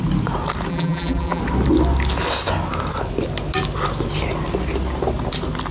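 Close-up eating sounds of people chewing and biting bone-in chicken curry and dhido by hand, with small wet mouth clicks, a brief louder rush of noise about two and a half seconds in, and a sharp click a second later.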